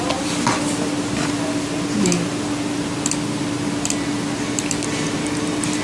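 Scattered single clicks of a computer mouse, with one louder tap just under half a second in as a smartphone is laid down on the desk, over a steady low hum.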